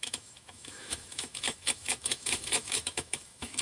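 Small screwdriver undoing the retaining screws of a laptop's cooling fan: a run of faint, light, irregular clicks.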